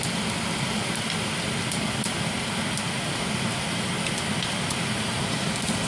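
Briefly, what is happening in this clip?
Wood fire crackling with scattered sharp pops under a pan of heating grape must, over a steady hiss of the fire and the liquid coming up to the boil as it foams.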